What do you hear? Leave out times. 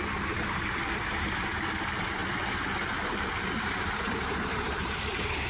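Water pouring from a stone ledge into a shallow pool, a steady rushing splash.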